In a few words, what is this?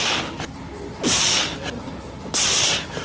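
breathing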